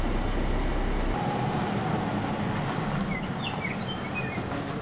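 A steady low rumble that cuts off about one and a half seconds in, then a Range Rover's engine and tyres on a dirt and gravel trail, slowly getting quieter as it drives away. A few short bird chirps about three and a half seconds in.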